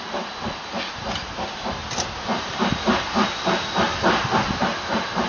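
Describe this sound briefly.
Steam locomotive C847 approaching and running past, its exhaust chuffing in a beat that quickens and grows louder.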